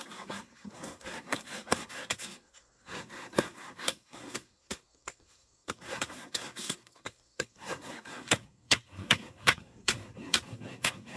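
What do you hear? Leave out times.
Hand tools working wood.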